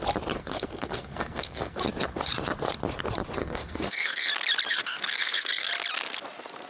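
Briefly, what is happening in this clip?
Built-in hand pump of an inflatable nylon TPU sleeping pad being pressed over and over.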